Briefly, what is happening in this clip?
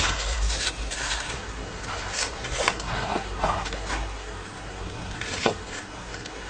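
Hands handling a stiff white card.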